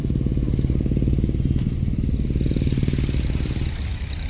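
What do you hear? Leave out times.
Outdoor field ambience.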